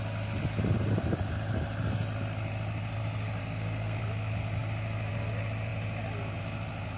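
Farmtrac 6055 tractor's diesel engine running steadily under load as it pulls two weighted disc harrows through the soil, with a short patch of louder knocking about a second in.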